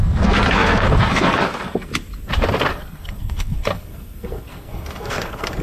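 Irregular rustling and handling noise, then several sharp knocks and clunks on the aluminum jon boat as gear is moved about.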